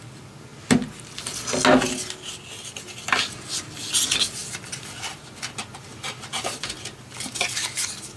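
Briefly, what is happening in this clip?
Paper strips being handled on a cutting mat: light rustling and sliding with scattered taps.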